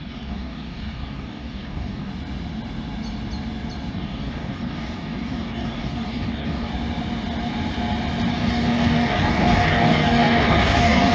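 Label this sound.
freight train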